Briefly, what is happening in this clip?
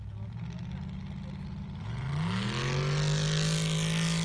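Car engine running hard at high revs.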